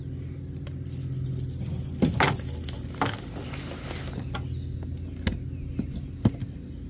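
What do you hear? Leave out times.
Outdoor lakeside ambience.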